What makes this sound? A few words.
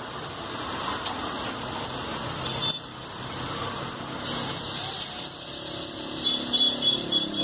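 griddle cooking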